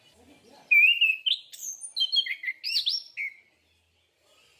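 Chestnut-capped thrush (anis kembang) singing one phrase of quick, varied whistled notes and slurs, starting about half a second in and lasting about two and a half seconds before cutting off abruptly.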